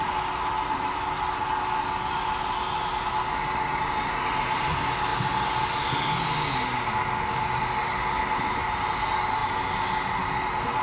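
Steady steam hiss from a model steam locomotive's sound system, with a faint steady hum under it.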